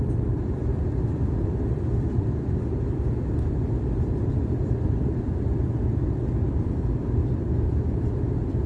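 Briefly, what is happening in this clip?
Airbus A320 cabin noise in flight: the steady rumble of the jet engines and the airflow past the fuselage.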